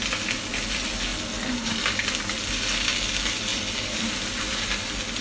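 Pork tenderloin medallions sizzling steadily in hot oil in a frying pan as they are seared, with light clicks and scrapes of a wooden spatula turning them over.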